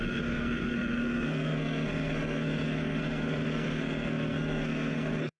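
BMW R1200GS flat-twin engine running at motorway cruising speed under steady wind and road noise, heard from a camera mounted on the bike. The engine hum drops in pitch about a second in, and the sound cuts off abruptly near the end.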